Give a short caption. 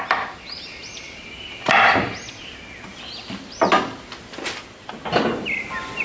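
Chef's knife chopping on a wooden cutting board.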